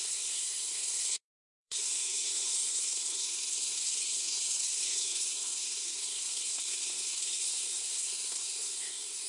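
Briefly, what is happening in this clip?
A chorus of insects.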